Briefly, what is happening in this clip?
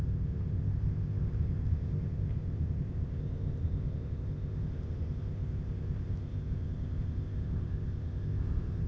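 Jet airliner heard from inside the cabin.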